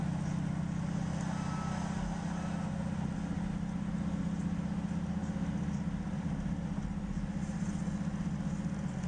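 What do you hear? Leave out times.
Class 156 diesel multiple unit's Cummins diesel engine pulling away under power, heard from inside the carriage.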